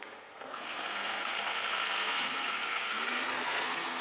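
Small electric motor and propeller of an F3P indoor aerobatic foam model plane spinning up about half a second in, then running with a steady high-pitched whine under throttle. A lower tone joins near the end.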